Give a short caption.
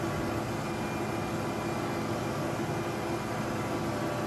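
Farm tractor's diesel engine running steadily under load as it hauls a land-levelling scraper through loose soil.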